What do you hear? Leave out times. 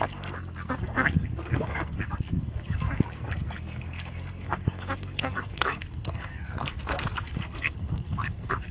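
A flock of mallard ducks quacking and calling close by, many short calls repeated over and over.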